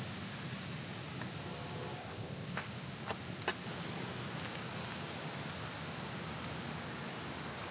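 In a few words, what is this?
insects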